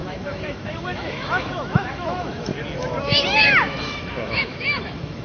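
Distant shouts and calls of youth soccer players and spectators across an open field, faint through most of it, with a cluster of short high calls about three to four and a half seconds in.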